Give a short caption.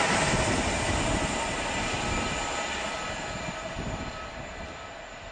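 Trains passing on a mainline railway: one train's sound fades away.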